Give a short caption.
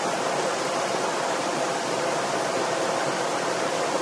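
Mountain stream water rushing over rocks, a steady noise.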